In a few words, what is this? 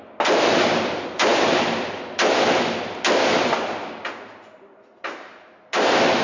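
rifle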